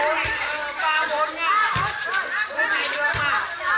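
Several women's voices chattering and calling out at once, overlapping, with a few dull thumps among them.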